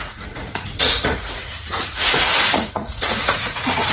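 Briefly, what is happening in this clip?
Paper rustling as a large picture book's page is turned by hand.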